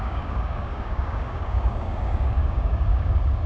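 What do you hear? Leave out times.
Boeing 737-800 airliner passing low overhead on landing approach.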